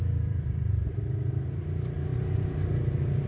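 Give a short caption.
Polaris RZR side-by-side engine running steadily from inside the open cab.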